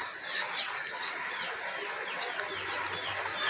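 Small songbird singing over and over: a short high level note followed by quick falling chirps, repeating about once a second.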